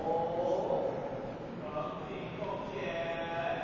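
Voices chanting in drawn-out, wavering tones, with a steady tape hiss underneath.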